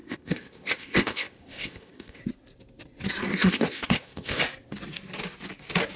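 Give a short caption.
Packing tape being slit and torn open along the top seam of a cardboard shipping box.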